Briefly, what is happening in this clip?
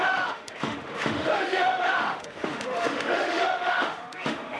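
Baseball fans' crowd chanting and shouting together in short, repeated phrases, a brief dip between each.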